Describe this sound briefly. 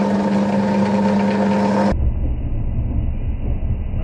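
A centre lathe running under power during screw-cutting: a steady mechanical whine made of several held tones from its gearing.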